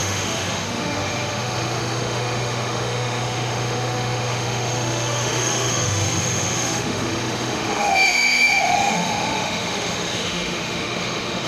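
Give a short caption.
CNC milling machine's large face mill cutting a metal workpiece under flood coolant: a steady grinding drone with high-pitched squealing tones over a low hum from the spindle.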